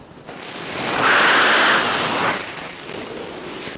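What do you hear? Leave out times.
Freefall wind rushing over the camera's microphone, a steady roar of air.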